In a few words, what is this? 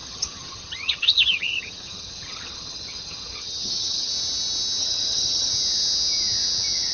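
birds and insects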